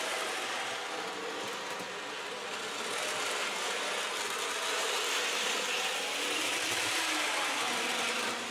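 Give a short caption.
N gauge model diesel locomotive running around its track loop: a steady mechanical whir of its small motor and gearing with wheels running over the rail joints. The sound swells and fades several times as the engine comes near and moves away.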